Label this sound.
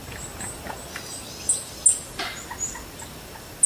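animal call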